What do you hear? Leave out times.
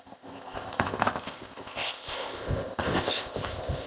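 Irregular sharp clacks and knocks of deer antlers being rattled together to imitate fighting bucks, with rustling of camo clothing.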